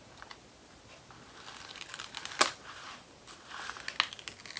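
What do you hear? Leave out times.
Clear plastic film and paper strips on a diamond-painting canvas crinkling and rustling as they are handled and smoothed down, in soft irregular bursts with scattered sharp clicks and taps.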